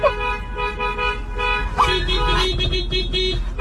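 Car horns honking in long held blasts at two or three different pitches that overlap and take turns, with a fresh blast starting near the end.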